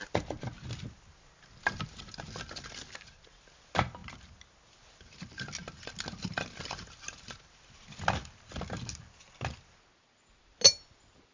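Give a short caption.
A run of knocks, thumps and clinks from objects being handled.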